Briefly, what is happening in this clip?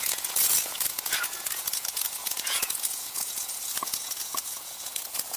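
Hand tools and steel bolts clicking and clinking as the valve cover bolts of an Ingersoll-Rand air compressor head are undone and laid down. Light, irregular metal clicks.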